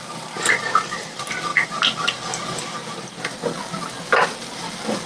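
Silicone spatula stirring yogurt gravy in a kadai as it heats toward a boil: faint, irregular ticks and soft scrapes against the pan, with one sharper click about four seconds in.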